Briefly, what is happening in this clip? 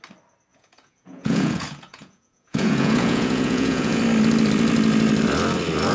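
Taiwanese 26cc two-stroke brush cutter engine (34 mm bore) being pull-started.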